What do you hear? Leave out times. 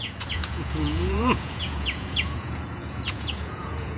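Small birds chirping: short, quick, falling chirps repeated in loose clusters, over a steady low hum.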